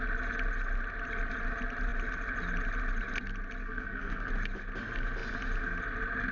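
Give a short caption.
Enduro motorcycle engine running steadily under load on a gravel climb, with no breaks or gear changes standing out.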